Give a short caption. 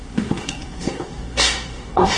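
Forks and plates clinking and scraping as people eat, with plates set down on a wooden counter.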